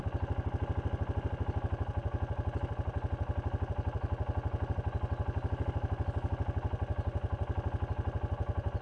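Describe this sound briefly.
ATV engine idling steadily, picked up close from the handlebars.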